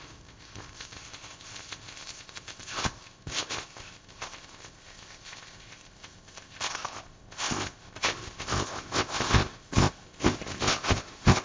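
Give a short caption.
Packaging being handled.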